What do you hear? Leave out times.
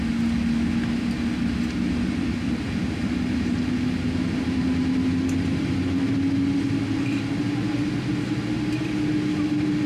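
Rolls-Royce Trent 1000 turbofan on a Boeing 787-8 winding up during engine start, heard from inside the cabin: a hum that climbs slowly and steadily in pitch over a constant rushing cabin noise.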